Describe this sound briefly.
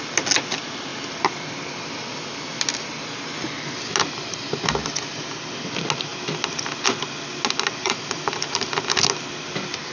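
Irregular light clicks and taps of hands handling small parts over an open laptop keyboard, scattered throughout over a faint steady hiss.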